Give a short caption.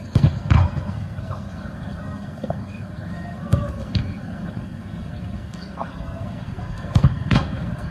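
A soccer ball being kicked in a shot-stopping drill.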